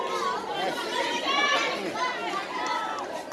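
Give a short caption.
Many voices at once: rugby players and sideline spectators calling and shouting over one another, with no single voice standing out.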